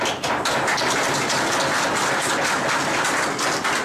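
Audience applauding: a dense patter of many hands clapping starts abruptly and keeps on at a steady loud level.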